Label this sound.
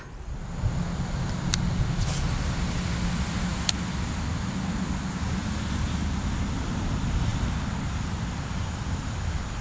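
wind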